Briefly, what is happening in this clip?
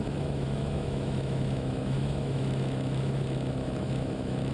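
Giant-scale RC Piper Cub's 3W 275cc two-stroke gas engine and propeller running in flight, heard close up over heavy wind rush.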